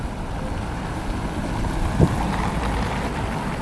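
Busy city street ambience: a steady low rumble of traffic and passers-by, with a single sharp knock about two seconds in.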